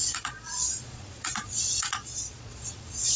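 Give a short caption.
Computer mouse clicking through a settings dialog: about five sharp, irregularly spaced clicks with faint rustling between them.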